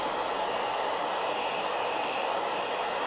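Electric hair dryer blowing steadily, an even rush of air, as it dries the freshly wetted latex palm of a goalkeeper glove.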